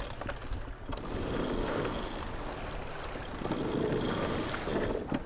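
Water rushing and splashing along the hull of a sailboat under sail, with wind buffeting the microphone. The rush swells and fades with the waves.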